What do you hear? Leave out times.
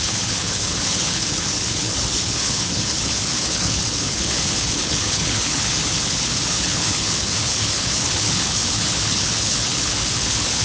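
Heavy rain pelting a car's roof and windshield, heard from inside the cabin while driving, over a steady low hum of road and engine.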